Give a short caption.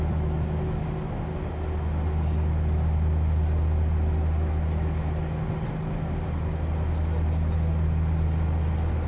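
Class 142 Pacer diesel railcar on the move, heard from inside the carriage.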